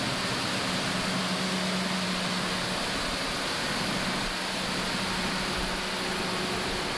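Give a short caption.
John Deere 7750 self-propelled forage harvester chopping ear corn: a steady, dense rushing noise from the machine at work, with a steady low engine hum underneath.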